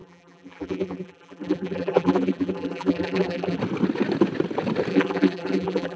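Many piglets running over dry dirt: the rapid patter of small hooves. It starts faint about a second in and swells into a dense, steady trample.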